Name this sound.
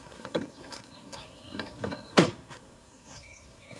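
car door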